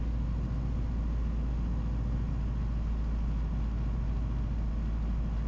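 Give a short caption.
1932 Ford Model B's four-cylinder engine running steadily as the car cruises, heard from inside the cabin along with the rumble of the road.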